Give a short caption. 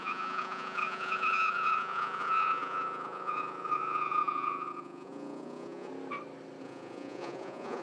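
Muscle cars doing burnouts.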